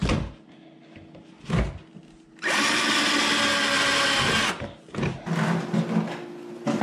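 Black+Decker cordless drill running for about two seconds, driving a screw into the plastic lid of a cat litter pail. It comes after two short thumps and is followed by a string of knocks and clacks on the plastic pail and lid, the loudest near the end.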